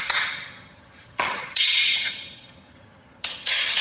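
Hammer tapping a small nail into a plywood sheet, with the last two light blows at the start. Then a knock and a clatter as the metal hammer and steel rule are set down on the plywood, with a brief ringing, and a short rustling hiss near the end.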